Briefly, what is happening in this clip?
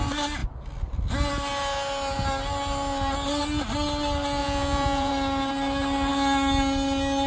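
Cordless oscillating multi-tool cutting down the foam roofing around a roof drain scupper to give it a better grade for drainage.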